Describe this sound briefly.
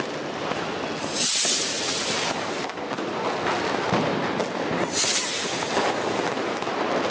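Dense New Year's Eve fireworks: a steady barrage of firecracker bangs and rocket reports.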